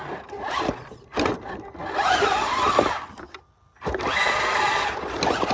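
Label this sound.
RC truck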